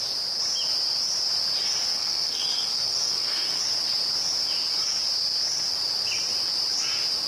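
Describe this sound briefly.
Tropical wildlife ambience.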